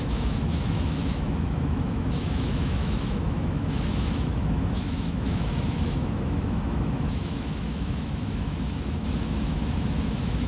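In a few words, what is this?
spray gun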